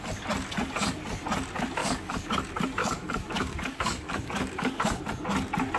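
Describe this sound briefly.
1927 Atlas Bucyrus four-cylinder stationary engine running steadily, with a fast, even knocking beat.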